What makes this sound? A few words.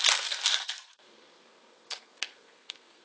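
parchment paper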